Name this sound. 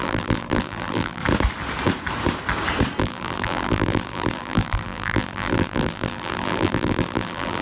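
fireworks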